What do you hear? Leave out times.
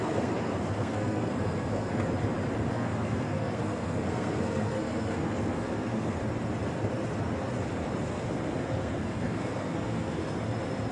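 Freight train of loaded double-deck car-transporter wagons rolling steadily past, wheels on rail, with a few thin steady tones over the rolling noise.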